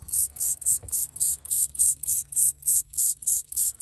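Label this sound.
spray bottle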